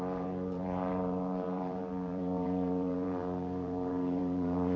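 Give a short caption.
Cessna R172E Skyhawk banner-towing plane's piston engine and propeller droning steadily overhead, slowly growing louder as it approaches.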